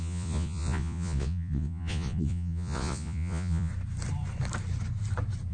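Carpet pile and backing rustling and scraping under a hand as the carpet edge is pressed back down over a tucked-in cable, in irregular scratchy strokes and small clicks, over a steady low hum.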